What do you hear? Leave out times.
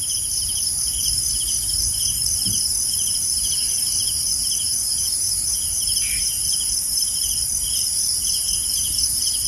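Chorus of night insects: a steady high-pitched trill under rows of rapid, rhythmic chirps, crickets among them.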